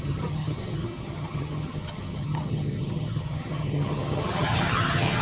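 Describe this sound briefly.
Steady high-pitched insect drone over a low outdoor rumble.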